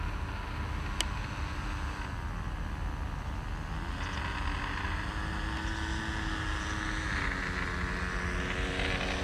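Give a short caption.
Radio-controlled model airplane's engine running at steady, partly throttled-back power as the plane flies low over the field, with wind on the microphone.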